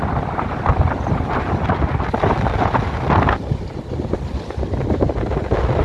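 Wind buffeting the microphone of a moving vehicle in uneven gusts, over a low road rumble.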